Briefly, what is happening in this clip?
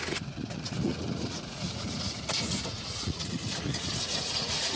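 Fiat 70-56 tractor's diesel engine running steadily while a tipping trailer is unloaded.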